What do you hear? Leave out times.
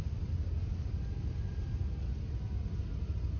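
Jet airliner's engines heard from inside the passenger cabin as a loud, steady low rumble on the runway before takeoff.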